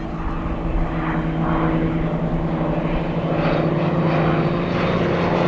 Grobnik, aerodrom, aero show
Aero-show @ Grobnik field.
Pilatus plane in air.